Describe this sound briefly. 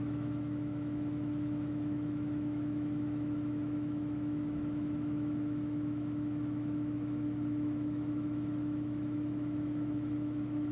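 KiHa 40 series diesel railcar's engine pulling the train away under power, heard from inside the carriage: a steady engine drone with a strong humming tone that climbs slowly.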